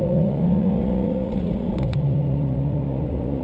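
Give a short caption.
Holden Barina RS's 1.4-litre turbo four-cylinder heard from inside the cabin, accelerating hard from rest after a short quiet lull.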